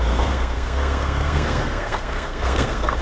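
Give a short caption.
Hero XPulse 200 motorcycle's single-cylinder engine running as the bike is ridden over a rough dirt trail, under a steady rushing noise.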